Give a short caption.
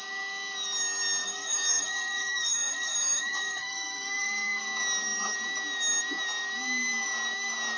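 An electric sander runs steadily.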